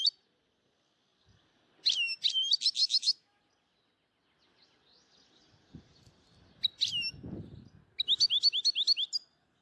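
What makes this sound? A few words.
bird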